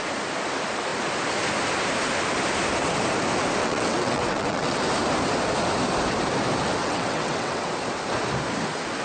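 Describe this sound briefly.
Sea surf washing and breaking over shoreline rocks.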